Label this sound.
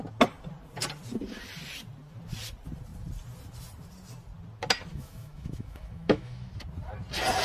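hand plane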